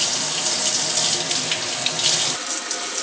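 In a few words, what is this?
kitchen faucet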